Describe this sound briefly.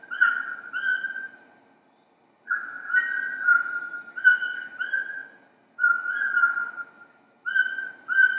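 Whistling: short, clear notes at nearly one pitch, in quick phrases of three to five with short pauses between.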